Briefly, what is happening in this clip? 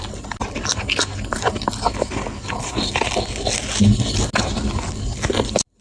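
A dog biting and chewing crusty bread, with irregular sharp crunches of the crust.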